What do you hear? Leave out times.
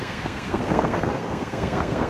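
A long freight train of stone-laden hopper wagons rolling past close by, a continuous heavy rumble and clatter of steel wheels on the rails, with strong wind buffeting the microphone.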